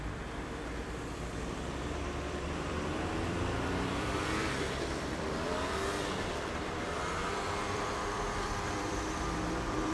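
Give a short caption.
Dense city street traffic: engines running and vehicles passing.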